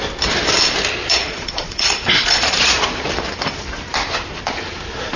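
Light metallic clinking and rattling, most of it in the first half, then two separate sharp clicks.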